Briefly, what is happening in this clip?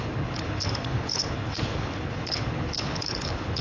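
Poker chips clicking against each other as players handle their stacks at the table.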